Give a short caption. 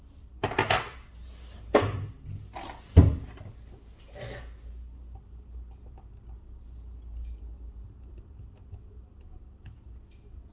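Handling noise of metal tweezers against the phone's metal frame.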